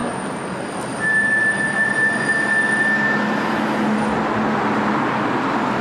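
Heavy vehicle passing on a city street, its noise swelling about half a second in, with a steady high-pitched squeal lasting about two seconds.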